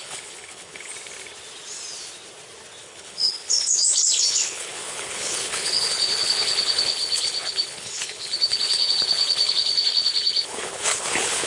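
Rainforest ambience with wildlife calls: a short burst of high chirping about three seconds in, then two rapid, evenly pulsed high trills of about two seconds each. A brief knock comes near the end.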